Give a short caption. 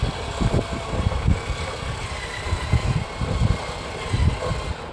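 Two-wheeled remote-control stunt car bumping and knocking on a tiled floor as it is handled and driven, a run of irregular low thumps.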